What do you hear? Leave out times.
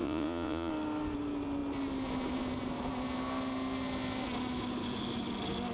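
Sport bike's inline-four engine running at high revs on track, its pitch climbing and falling slowly through the corners.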